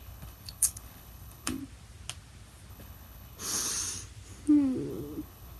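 Four light clicks, spaced roughly half a second to a second apart, then a breathy exhale close to the microphone and a short voiced hum with falling pitch near the end.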